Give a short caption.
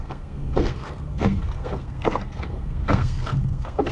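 Water splashing and slapping against a stand-up paddleboard as it is paddled through light chop.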